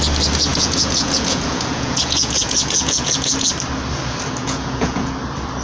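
Hand trigger sprayer pumped rapidly, spraying soapy water onto the car door's window seal: two quick runs of short hissing spurts, about seven a second, the second stopping a little before four seconds in, then a single click about five seconds in.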